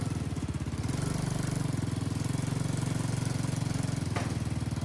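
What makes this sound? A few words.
engine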